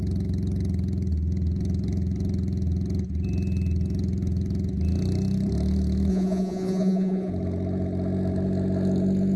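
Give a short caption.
Can-Am Ryker Rally's three-cylinder engine running through an aftermarket exhaust, loud throughout.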